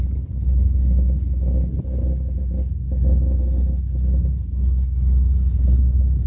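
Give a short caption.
Steady low rumble of a ropeway gondola cabin travelling along its cable, heard from inside the open-sided car.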